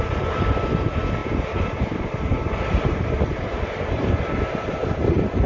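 New Holland combine harvester running steadily as it picks up and threshes canola swaths: a dense low rumble from the engine and threshing machinery, with a faint steady high whine over it.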